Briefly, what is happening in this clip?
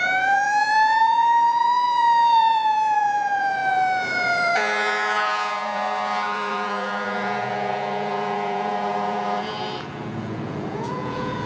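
Fire engine responding to a call.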